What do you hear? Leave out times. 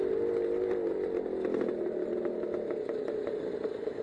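Gas Gas 250 dirt bike engine, heard from the rider's helmet, revving up and down continuously while riding a rough trail, with knocks and clatter from the bumps.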